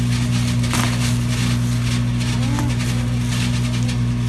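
Scissors cutting through bubble wrap: a sharp click about a second in and faint crinkling, over a steady low hum that is the loudest sound throughout.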